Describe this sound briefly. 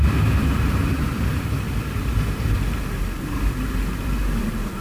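Motorcycle being ridden through city traffic.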